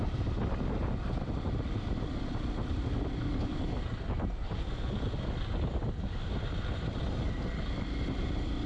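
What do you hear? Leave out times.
Bajaj Pulsar 180 motorcycle's single-cylinder engine running under way, its pitch rising and falling with the throttle, mixed with steady wind rush on the microphone.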